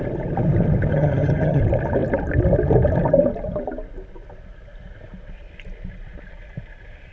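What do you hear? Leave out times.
Swimming-pool water heard underwater through a camera housing.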